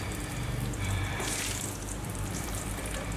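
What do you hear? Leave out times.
Black bean noodles sizzling in a metal wok while wooden chopsticks stir and toss them, with scattered light knocks of the chopsticks against the pan over a low steady hum.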